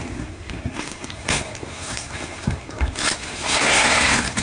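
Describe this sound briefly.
Cardboard parcel being opened by hand: taped box flaps creaking as they are bent back and packing wrap crinkling.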